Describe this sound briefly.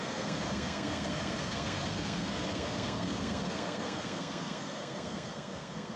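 EP05-23 electric locomotive passing close by: a loud, steady rumble and rush of its running gear that swells as it draws level.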